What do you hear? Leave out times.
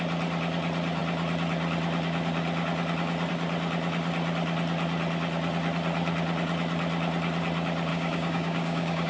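Sawmill machinery running steadily with a constant low hum and a dense hiss.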